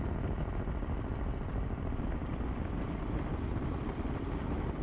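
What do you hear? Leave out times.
Steady helicopter rotor and engine noise.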